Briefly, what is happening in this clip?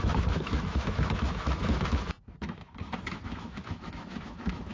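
Compost being shaken and rubbed through a plastic garden sieve over a plastic tub.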